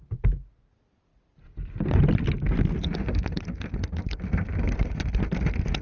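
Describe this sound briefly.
Underwater quiet broken by a few dull knocks against the wire minnow trap.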